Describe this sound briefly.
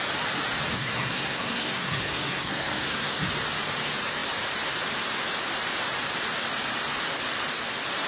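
Floodwater rushing fast over a road in a flash flood: a loud, steady noise of torrential water.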